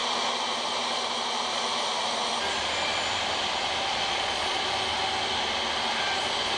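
Portable jobsite table saw running steadily while a thin strip of wood is ripped along the fence with a push block.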